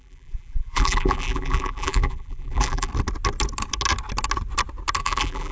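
Barn owl scrabbling and scuffling with its prey on the wooden perch at the nest box: a dense run of rapid scratching, rattling clicks starts about half a second in, breaks off briefly, then continues until about half a second before the end.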